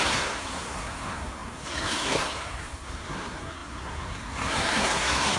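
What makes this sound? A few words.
ocean waves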